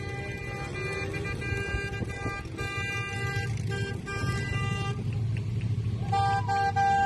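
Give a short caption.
Vehicle horns honking in several blasts.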